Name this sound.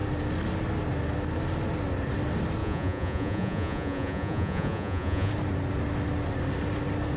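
snowmobile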